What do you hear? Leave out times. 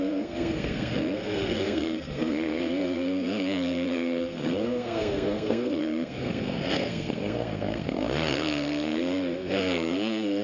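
KTM MX2 motocross bike's engine at racing speed, revving up and dropping back again and again as the rider opens and closes the throttle and shifts through the gears, heard from a helmet-mounted camera with a steady rush of wind noise.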